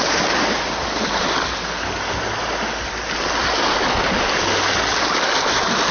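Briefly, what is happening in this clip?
Sea waves breaking on a beach.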